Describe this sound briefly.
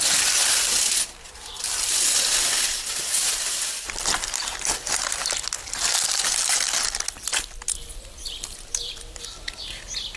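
Rustling and crinkling of aluminium foil with handling noises of roast lamb being pulled apart, coming in several loud stretches with quieter gaps between.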